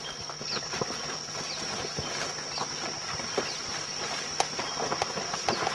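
Footsteps and the rustle and snap of leaves and twigs as people walk a rainforest trail, over a steady high-pitched insect drone. A few short, faint falling chirps come through now and then.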